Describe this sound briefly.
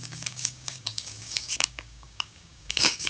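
A folded paper receipt being unfolded and handled close to the microphone.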